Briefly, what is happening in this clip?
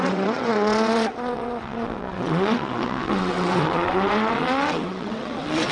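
Two drift cars running in tandem, their engines revving up and down at different pitches as the throttle is worked through the slide.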